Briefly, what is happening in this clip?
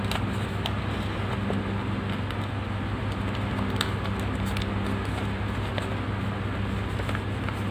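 Sheet of origami paper being folded and creased by hand.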